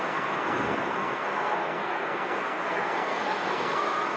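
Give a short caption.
ET22 six-axle electric freight locomotive starting off and slowly pulling a coal train.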